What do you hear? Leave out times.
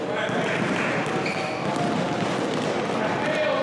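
Live sound of a basketball game on a gym court: the ball bouncing on the hardwood floor amid players' shouts and calls.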